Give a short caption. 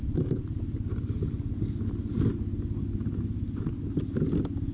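Small boat's engine running steadily at a low, even pitch, with a few short knocks throughout.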